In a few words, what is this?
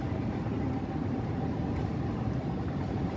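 train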